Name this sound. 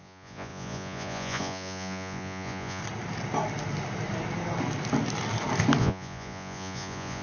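knife scraping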